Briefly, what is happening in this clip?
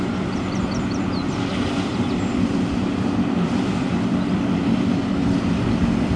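Engines of fast military assault boats running at speed, a steady droning hum over the rush of their wake.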